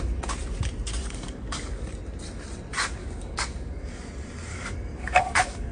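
Handling noise from a small car-audio DSP unit being moved about in the hand: scattered light clicks and scrapes, a sharper pair of clicks near the end, over a steady low hum.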